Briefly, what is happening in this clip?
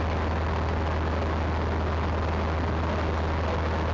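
Single-engine Cessna's piston engine and propeller running steadily in level cruise, heard from inside the cockpit as a constant low drone.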